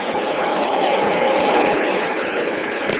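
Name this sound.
outdoor ambience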